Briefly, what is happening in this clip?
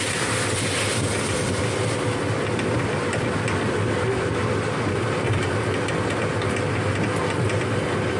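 Open electric shuttle cart driving along, its motor humming with a steady whine under wind buffeting the microphone.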